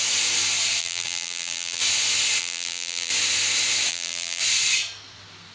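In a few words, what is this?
hiss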